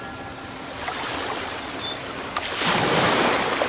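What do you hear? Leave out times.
Ocean surf: waves breaking and washing in, the rush swelling and fading several times.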